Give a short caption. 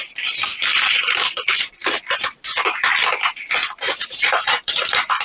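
A large sheet of origami paper rustling and crinkling as hands fold, shape and press creases into it. The sound comes in irregular bursts with short pauses between them.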